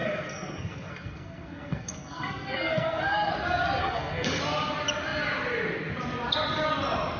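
Indistinct voices talking in a large echoing hall, with three sharp clacks of steel longswords striking each other, one about halfway in and two near the end.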